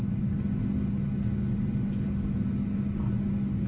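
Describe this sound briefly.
Steady cabin drone of a Boeing 737-800 standing at the gate: a constant low hum over a rumble from the aircraft's air and power systems, unchanging throughout.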